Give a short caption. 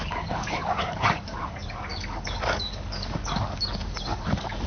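Two Central Asian Shepherd dogs play-wrestling.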